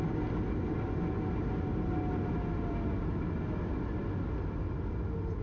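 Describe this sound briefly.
Airbus A220's Pratt & Whitney PW1500G geared turbofans and rolling noise heard from inside the cabin on landing: a steady loud rumble.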